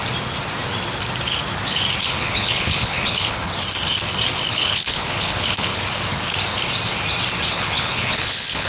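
Sidewalk chalk scraping on rough asphalt in short, irregular scratchy strokes, faint, with a few louder scrapes near the end.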